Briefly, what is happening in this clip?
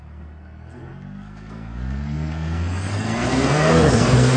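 Volkswagen Golf R's turbocharged 2.0-litre four-cylinder accelerating past, its engine note climbing in pitch as the revs rise.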